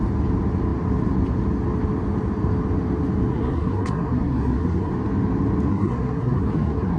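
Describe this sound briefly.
Boeing 737 MAX 8's CFM LEAP-1B turbofan heard from inside the cabin beside the wing, running steadily at low thrust with a constant hum and whine.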